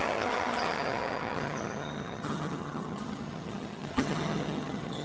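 Basketball bouncing on a wooden gym floor and players running in a large hall, with a louder thud about four seconds in and a few short high squeaks.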